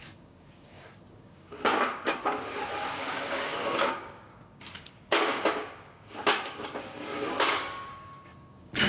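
Heavy steel pinch weld clamps clanking and scraping against the frame rack as they are slid into position, a string of sharp metal knocks that ring briefly. Just before the end an electric motor starts humming steadily as the frame rack lift is raised.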